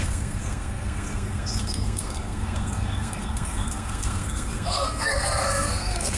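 A rooster crows once, about four and a half seconds in, in a single call of about a second and a half, over a steady low rumble.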